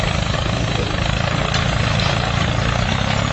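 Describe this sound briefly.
Homemade mini tractor's motor running steadily as the tractor pulls a cultivator through sand, dipping briefly in level several times.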